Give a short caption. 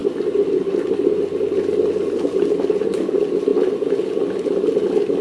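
Electric jug kettle heating up and coming to the boil.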